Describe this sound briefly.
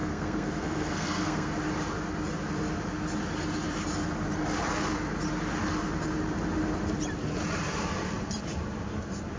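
A truck's engine running steadily under way, heard from inside the cab, with road and tyre noise.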